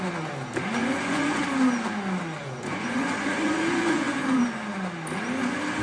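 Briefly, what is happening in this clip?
A 700 W electric countertop blender pulsed on a thick mix of milk powder, coconut oil and water.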